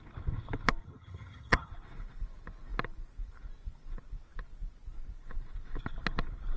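Scattered clicks and knocks over a low rumble, with a louder burst of clattering near the end: handling and rubbing noise on a body-worn camera.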